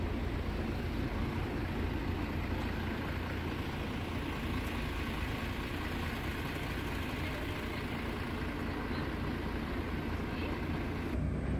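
Steady city street noise: motor traffic and engines running as a low, continuous rumble.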